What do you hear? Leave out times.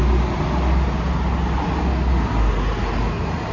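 Road traffic noise from passing cars.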